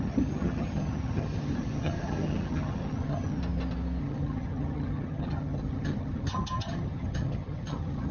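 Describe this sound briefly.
Steady low hum of a running engine or machine, with hammer blows on a metal radiator part.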